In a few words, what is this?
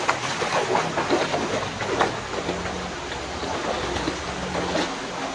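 river water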